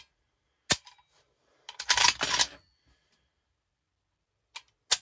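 SKS-45 carbine's trigger and action worked by hand: sharp metallic clicks of the trigger breaking and resetting, a louder clattering of the action being cycled about two seconds in, then two quick clicks near the end.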